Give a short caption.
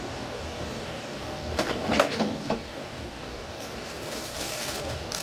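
A ceramic bowl set down on a stainless-steel counter with a sharp knock, over the steady whirr of a fan with a faint high hum.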